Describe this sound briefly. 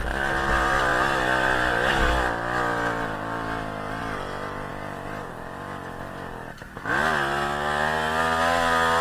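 Small two-stroke motorbike engine running under load, its pitch rising and falling again and again as the throttle is opened and eased off.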